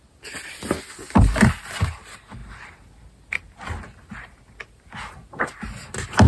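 Handling of a large paperback picture book as its page is turned: rustling paper and small clicks, with two dull thumps, one about one and a half seconds in and a louder one near the end.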